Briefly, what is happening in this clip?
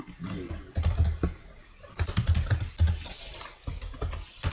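Typing on a computer keyboard: quick runs of faint key clicks.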